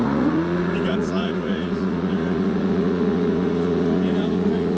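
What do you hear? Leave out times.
Side-by-side UTV engines launched at full throttle: they rev up, hold a steady high pitch as the CVT pulls.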